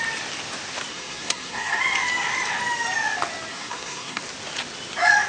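Rooster crowing: the end of one crow at the start, a full long crow about one and a half seconds in, and another beginning near the end, each held on one pitch and dropping slightly as it ends. A few faint clicks between them.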